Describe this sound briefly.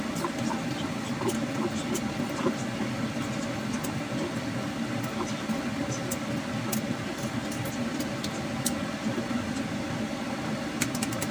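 Shells of hard-boiled eggs cracking and crackling in many small clicks as they are peeled by hand, over a steady low hum.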